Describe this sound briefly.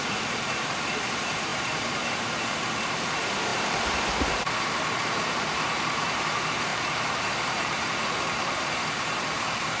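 Steady running of idling vehicle engines with road noise, a few faint steady tones over an even hiss.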